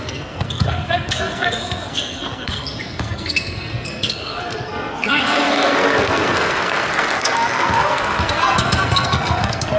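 A basketball being dribbled on a hardwood court, with short high sneaker squeaks and players' shouts echoing in a large gym. The voices swell louder about halfway through.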